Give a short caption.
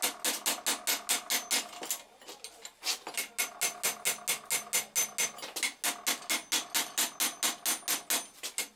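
Hand hammer striking a red-hot steel rod over the horn of an anvil vise, forging the curve of a pelican hook.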